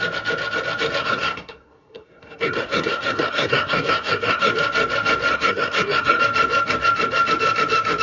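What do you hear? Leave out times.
Carbide saw blade rasping through a galvanized nail clamped in a bench vise: fast back-and-forth strokes with a steady metallic ringing.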